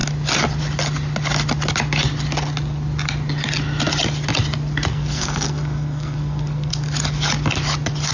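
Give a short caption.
Glossy 1994 Topps baseball cards being thumbed through one at a time in the hands: irregular light clicks and slides of card stock against card stock.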